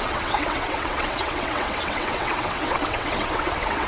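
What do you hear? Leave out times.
Waterfall water rushing steadily, with short, high bird chirps now and then.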